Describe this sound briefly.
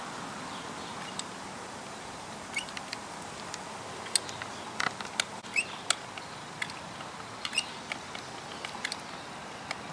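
Caulking gun working.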